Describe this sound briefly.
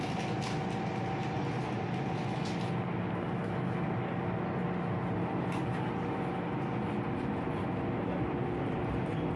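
MTR M-Train running, heard from inside the car: a steady rumble of wheels on rail with a motor whine.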